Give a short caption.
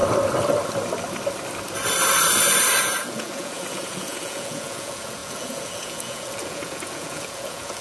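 Scuba diver breathing through a regulator, heard underwater.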